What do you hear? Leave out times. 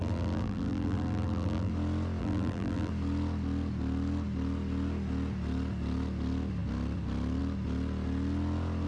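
Motorcycle engine held at high revs during a burnout, its rear tyre spinning in place. The pitch wavers.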